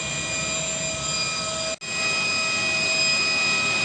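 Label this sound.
jet engine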